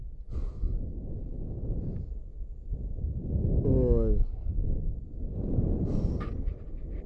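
A rope jumper panting and breathing hard into the body-worn camera's microphone while catching his breath after the jump, with a steady rumble of wind on the microphone. There is a short gliding voiced exclamation about three and a half seconds in.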